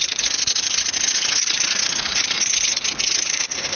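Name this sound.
knife scraping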